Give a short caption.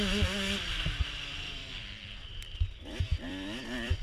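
Two-stroke 149cc Suzuki RM motocross bike engine revving hard and rising and falling in pitch as the rider works the throttle through the gears, cutting back several times between runs. Wind rushes over the helmet-mounted camera, with low rumble and knocks from the bike crossing the rutted ground.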